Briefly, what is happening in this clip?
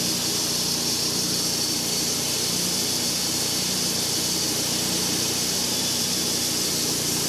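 Green Monster Wide portable bandsaw mill running steadily: its engine's hum under a bright hiss.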